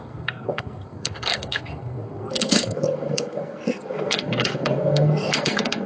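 Metal motor parts and a bracket handled by hand on a workbench: scattered small clicks and light knocks of metal on metal, the sharpest about two and a half seconds in and another at the very end.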